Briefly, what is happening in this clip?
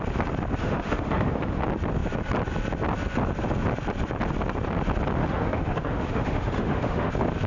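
Wind rushing over the microphone of a motor scooter riding at about 50 km/h, with the vehicle's running noise underneath.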